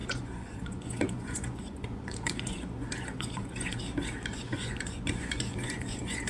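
Serving spoon scraping and clinking against a metal cooking pan as shrimp gravy is scooped out, a scatter of light taps and scrapes over a low steady hum.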